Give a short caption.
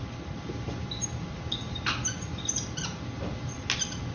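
Dry-erase marker writing on a whiteboard: a string of short, high squeaks and scratches as letters and arrows are drawn, in clusters with brief pauses between strokes.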